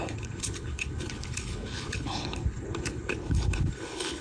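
Pliers working steel brake-pad hardware: a sharp metallic scrape at the start, then a run of small metal clicks and clinks, with a couple of low knocks about three and a half seconds in.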